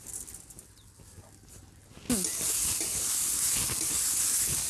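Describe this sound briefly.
Grated coconut and sugar sizzling in a metal karahi as a metal spatula stirs and scrapes the pan, with sharp ticks of the spatula against the metal. This is a coconut-sugar filling cooking as the sugar melts.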